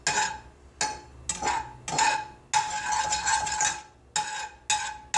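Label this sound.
utensil in pan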